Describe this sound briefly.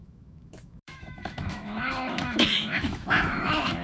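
Domestic cat growling and yowling in protest.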